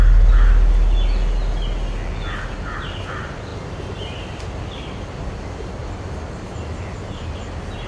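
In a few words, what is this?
birds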